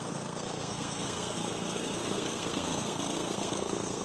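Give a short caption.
Chaff cutter running steadily, chopping green maize stalks into silage and blowing the chopped fodder out through its delivery pipe, over the steady drone of the engine that drives it.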